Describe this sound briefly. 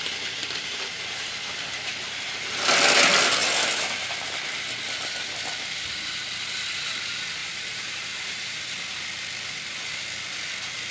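Battery-powered Trackmaster toy train running on plastic track.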